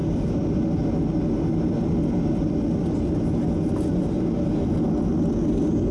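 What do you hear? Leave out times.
Steady cabin noise of a Boeing 737-700 moving on the ground: the hum of its CFM56-7B jet engines and the rumble of the rolling airliner, heard from a window seat over the wing, with a faint high whine above it.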